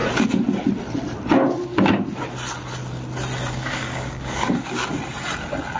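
Handling noise of a halved champadak being pried open by hand in clear plastic gloves: rustling plastic and the fruit's flesh and rind being worked apart, with a few sharper knocks. A steady low engine hum runs underneath.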